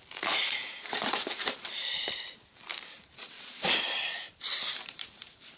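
Handling noise from a cardboard box being worked open by hand: sharp clicks and short rustling scrapes. Between them come breathy, wheezy sniffs from a person with a cold.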